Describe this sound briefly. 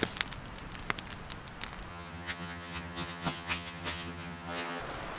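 Wood campfire of split logs burning, crackling with frequent sharp, irregular pops over a steady hiss.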